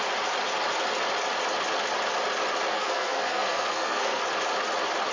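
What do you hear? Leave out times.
Komatsu six-cylinder turbocharged marine diesel engine running, a loud, steady mechanical din heard up close in the boat's engine room.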